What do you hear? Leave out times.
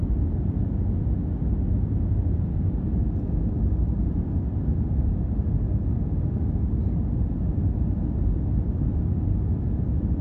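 Cabin noise inside an Airbus A319-132 on its landing approach: a steady low rumble of airflow and the IAE V2500 turbofan engines.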